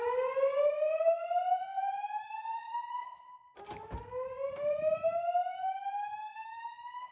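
Slow-whoop evacuation tone from a Notifier voice-evacuation system through Gentex speaker strobes, played between spoken fire alarm messages: two rising sweeps, each climbing steadily in pitch for about four seconds. A clunk sounds about halfway through, as the second whoop starts.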